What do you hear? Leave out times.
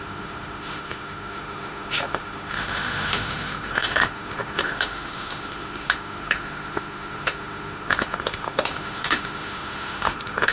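Light, irregular clicks and ticks of an opened Turkcell T60 smartphone's parts being pried and handled during disassembly, over a faint steady whine.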